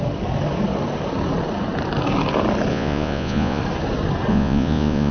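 City street traffic: steady engine and tyre noise, swelling as a vehicle passes close by about one and a half to two and a half seconds in.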